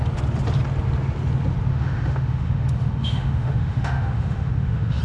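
A steady low engine hum, like an engine idling.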